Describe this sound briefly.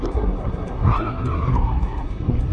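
Wind buffeting the microphone in a low, steady rumble.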